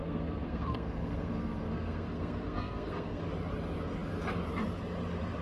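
Diesel engines of backhoe loaders running steadily under load while digging and loading dirt, with a few faint knocks.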